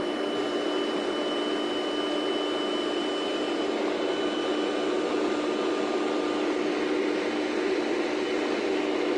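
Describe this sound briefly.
Small electric blender with its motor unit on top, running steadily at one speed as it purées a green tomatillo and serrano pepper sauce.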